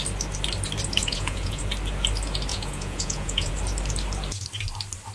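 Battered pumpkin slices (kaddu pakoras) frying in hot oil in a pan, crackling with many small pops and sputters. A low steady hum underneath stops about four and a half seconds in.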